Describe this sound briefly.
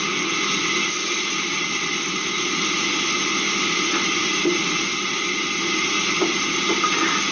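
Sawmill saw machinery running steadily with a constant hum and hiss, with a few brief knocks as timber is handled on the saw bench.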